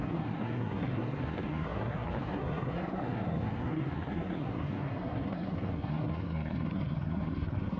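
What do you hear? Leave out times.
Army AH-64 Apache helicopters' rotors and twin turboshaft engines running steadily as they arrive and set down to refuel, a continuous low, heavy rotor noise with engine hiss above it.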